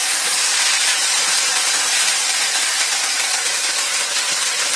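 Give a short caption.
Chicken and zucchini stir-fry sizzling in a frying pan in its final minute of cooking, with light scrapes as it is tossed with a spatula and wooden spoon.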